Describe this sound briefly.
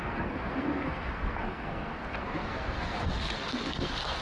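Sea water moving around a kayak hull.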